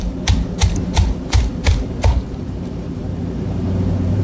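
Cleaver chopping on a wooden chopping board, mincing pork, shrimp and mushrooms together: about seven sharp chops, roughly three a second, stopping a little past two seconds in.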